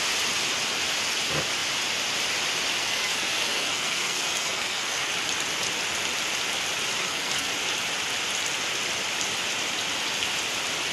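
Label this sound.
rain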